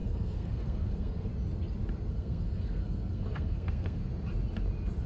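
Airbus A330-300 landing rollout heard from inside the cabin: a loud, steady deep rumble of the wheels on the runway, the rushing air and the Pratt & Whitney PW4170 engines. A few light clicks sound between about one and a half and three and a half seconds in.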